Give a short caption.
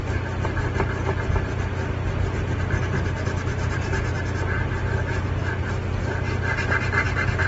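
Pencil shading on paper.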